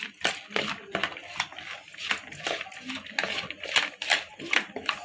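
A hand mixing raw shredded cabbage and chopped vegetables in a plastic bowl: a quick, uneven run of crisp rustles and crunches as the pieces are tossed and squeezed.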